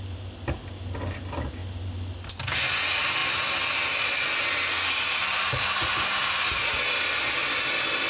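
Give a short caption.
Scattered knocks and clicks.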